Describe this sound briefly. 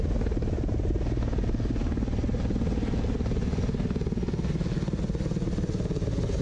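Formation of helicopters, two Sikorsky VH-3D Sea Kings and two EC145s, flying past: steady rotor and turbine noise with a high turbine whine, its pitch sliding down and back up as the aircraft pass.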